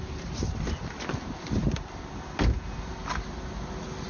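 A Ford Focus driver's door is unlatched at the start, there are rustles and knocks as someone climbs out, then the door is shut with a single thud about two and a half seconds in. A low steady hum runs underneath.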